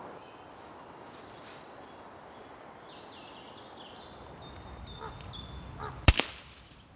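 A single shot from a moderated Daystate Red Wolf PCP air rifle about six and a half seconds in: one sharp crack followed at once by a smaller one. Before it, birds chirp over a quiet woodland background, and two faint clicks come near the end.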